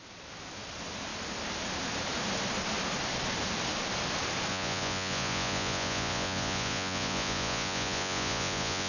Walking behind a waterfall
Walking behind the Sgwd Yr Eira Waterfall in Wales, UK. Recorded with a Zoom H5 with an MSH-6 stereo mic on a calm winter afternoon.